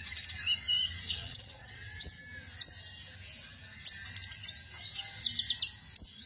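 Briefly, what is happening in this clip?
Male van Hasselt's sunbird (kolibri ninja) singing: a fast, high-pitched run of sharp chirps and short trills over a steady high hiss.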